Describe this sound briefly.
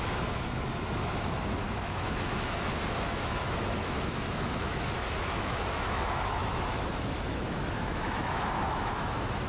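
Yamaha V Star 1100's air-cooled V-twin engine running while the motorcycle is ridden.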